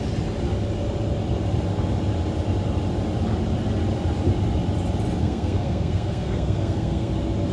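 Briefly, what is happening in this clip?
Kawasaki C151 metro train braking to a stop in the station.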